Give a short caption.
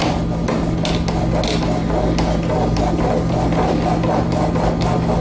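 A finger rubbing and scratching across the dust-clogged plastic filter screen of a window air conditioner, with light clicks and scrapes scattered through, over a steady low hum.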